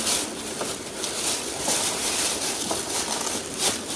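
Thin black plastic bag rustling and crinkling steadily as hands rummage through it, with a few sharper crackles.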